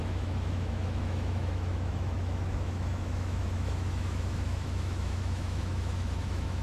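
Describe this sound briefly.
Cruising motorboat's engine running with a steady low drone under a constant rush of wind and water.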